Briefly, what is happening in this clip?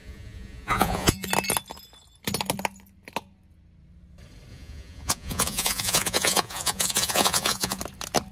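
A car tyre rolling slowly over objects on asphalt and crushing them.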